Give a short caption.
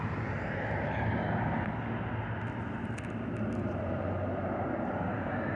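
Steady rush of road traffic, the tyre and engine noise of passing cars.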